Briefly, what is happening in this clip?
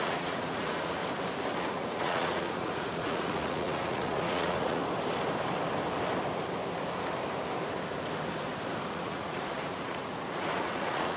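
Strong, steady rushing wind of the rear inflow jet blowing around a large tornado, swelling in gusts now and then.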